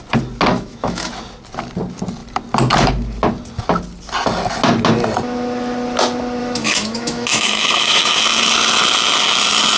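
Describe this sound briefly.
Metal gear parts clink and knock as they are handled in an open mower transaxle case.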